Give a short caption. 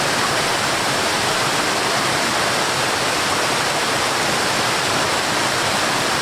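Water of a multi-tiered cascading waterfall rushing and splashing over rock ledges, a steady even rush.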